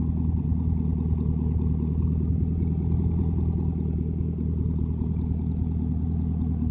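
Cadillac CTS-V's supercharged 6.2-litre V8 idling through a Corsa Performance exhaust with the exhaust cutouts open, heard from behind at the tailpipes. It is a steady, deep idle that holds at a constant pitch.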